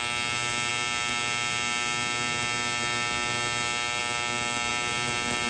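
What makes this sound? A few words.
TIG welder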